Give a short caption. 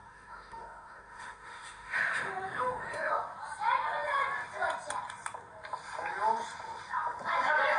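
Speech only.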